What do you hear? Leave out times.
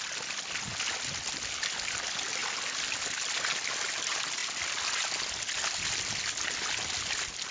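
Water rushing and splashing as it churns and drains through the bag of a mesh fishing net holding a catch of small fish.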